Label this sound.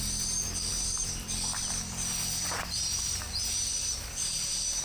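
insect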